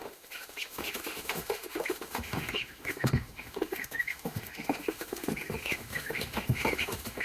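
Ducklings eating peas from a shallow dish, their bills dabbling and knocking against the dish in quick, irregular clicks, with a few short peeps.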